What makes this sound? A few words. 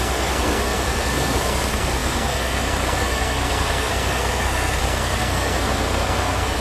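truck engine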